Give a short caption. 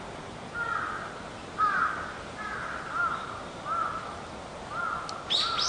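Birds calling in the trees: a long string of short, repeated calls.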